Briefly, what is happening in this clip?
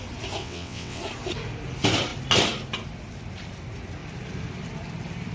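Metal cooking utensils knocking, most likely a spatula striking a wok.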